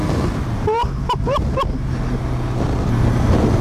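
Kawasaki Ninja 1000's inline-four engine running under way, mixed with wind rush at road speed. The engine note rises gently and gets a little louder from about three seconds in as the bike accelerates.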